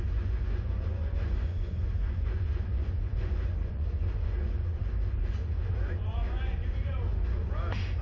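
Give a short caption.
Steady low rumble with faint voices in the background while the slingshot ride's capsule sits waiting.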